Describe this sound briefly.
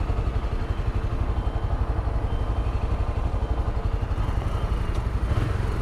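Honda CB 300's single-cylinder four-stroke engine running steadily, idling for most of the time with no revving.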